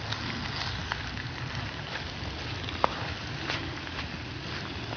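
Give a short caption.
Food sizzling in a frying pan on a wood-burning camp stove, with a spatula scraping and clicking against the pan as the food is stirred.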